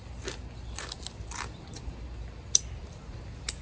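A person chewing a crunchy tortilla chip: scattered, irregular small crunches and mouth clicks.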